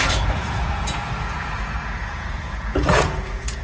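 Metal clank about three seconds in, with a short ring after it, as a dishwasher motor's copper-wound stator is picked up and handled on a wooden workbench. A faint knock comes just after the start, over a low steady hum.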